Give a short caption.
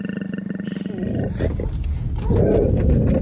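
Steady held tones.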